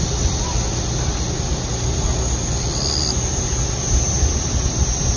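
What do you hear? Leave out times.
Cicadas in full summer chorus: a loud, steady, high buzz. A low rumble of wind on the microphone runs underneath.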